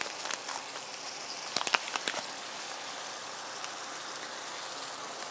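A skillet of browned ground beef with rice, beans, corn and diced tomatoes sizzling steadily on the stove, with a few light clicks in the first couple of seconds.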